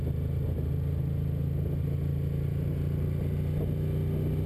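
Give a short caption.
Ducati 900FE's air-cooled V-twin engine running on the move. Its note falls slowly over the first two-thirds as the bike eases off.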